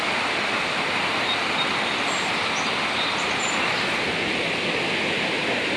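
Steady outdoor background noise: an even hiss with no distinct events, and a few faint, short high chirps around the middle.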